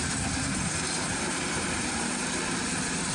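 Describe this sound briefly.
Caterpillar 320D hydraulic excavator's six-cylinder diesel engine running steadily as the machine works.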